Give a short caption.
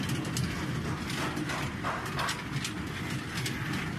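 Kiddie amusement train ride running on its small track: a steady rumble with irregular clicks and rattles.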